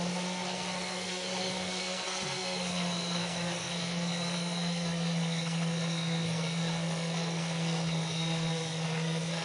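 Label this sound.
orbital sander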